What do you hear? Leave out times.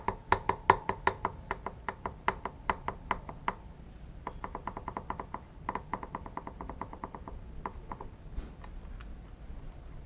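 Yamaha XT660Z's steel drive chain rattled by hand against the rear sprocket teeth.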